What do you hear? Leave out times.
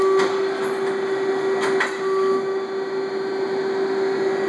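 Tsugami CNC machine running with a steady hum as its tool turret moves toward the spindle.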